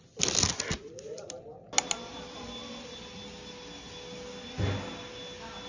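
A short burst of rustling and crunching handling noise, then two sharp clicks about two seconds in. After that comes a steady room hum, with a soft low thud about five seconds in.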